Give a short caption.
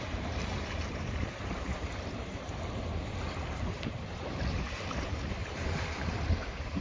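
Wind buffeting the microphone in uneven low gusts, over the steady wash of choppy river water.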